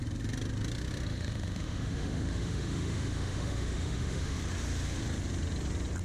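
Quad bike (ATV) engine running steadily at low speed under way, heard from the rider's seat.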